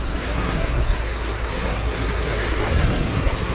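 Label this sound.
surf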